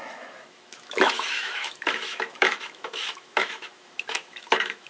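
Spoon stirring chopped apples and water in a plastic bucket, mixing yeast into the apple wine mash: irregular sloshing and splashing that starts about a second in.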